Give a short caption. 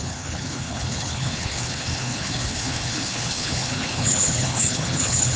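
GE GEU-40 diesel-electric locomotive hauling a passenger train, its engine running with a steady low rumble that slowly grows louder as it approaches.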